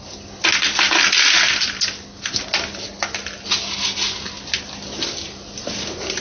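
Dry cat food kibble poured from a plastic bowl onto a feeding tray, rattling and scattering in a burst about a second in, with scattered clicks of pieces falling after it and a second pour near the end.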